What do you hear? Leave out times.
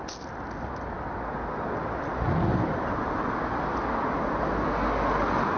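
Brabus B63-620, a tuned Mercedes-AMG G 63 with a twin-turbo V8, pulling away through city traffic.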